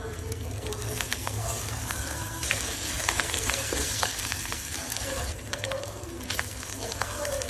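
Sliced onions and green chilli sizzling in hot oil in a clay pot, with clicks and scrapes from a spatula stirring them. Near the end a clay lid is set on the pot with a knock.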